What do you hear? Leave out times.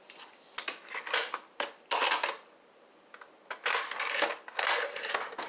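Hot Wheels plastic playset being worked by hand: scattered clicks and knocks of its plastic parts and a toy car, with several louder rattling clatters.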